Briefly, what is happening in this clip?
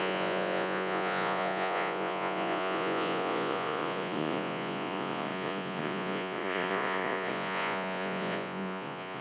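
Engines of old pre-1975 classic banger racing cars running and revving, their pitch rising and falling, with tyre squeal from wheelspin.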